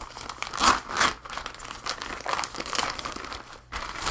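Plastic mailer bag crinkling and rustling as it is torn open along its pull tab and the wrapped contents are pulled out, in uneven bursts, the loudest about a second in.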